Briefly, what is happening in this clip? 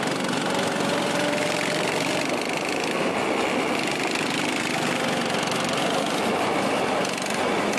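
Go-kart engines running at speed, loud and steady, heard from on board a moving kart, with a faint engine note that rises and falls as the karts speed up and slow for the corners.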